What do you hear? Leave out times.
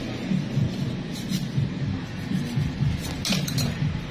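A few sharp metallic clicks of a nail nipper snipping toenail.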